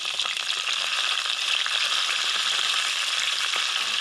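Hot oil sizzling and crackling around crushed garlic and fresh curry leaves just dropped into the pan for tempering, with many small pops, getting louder about half a second in.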